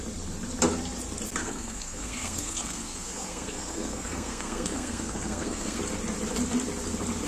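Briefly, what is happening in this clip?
Bread pakoras deep-frying in hot oil in a kadhai on a high flame, a steady sizzle.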